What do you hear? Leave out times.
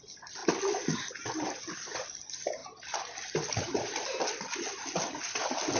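Continuous irregular splashing of pool water as a child kicks and paddles through it.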